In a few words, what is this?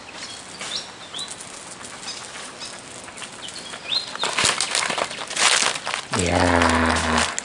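fish splashing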